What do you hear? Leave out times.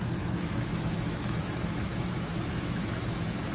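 Shrimp simmering in sauce in a pan: a steady hiss over a low, constant hum.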